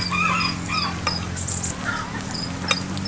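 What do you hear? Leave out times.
Chickens clucking now and then.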